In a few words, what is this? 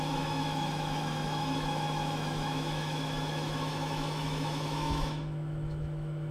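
medical positioning motor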